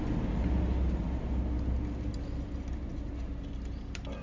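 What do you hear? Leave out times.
A motor vehicle passing.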